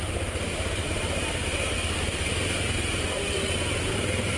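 Honda CBX 250 Twister's single-cylinder four-stroke engine running steadily while the motorcycle rolls slowly through traffic, its pitch holding level.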